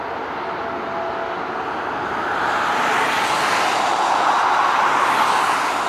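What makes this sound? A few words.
jet airliner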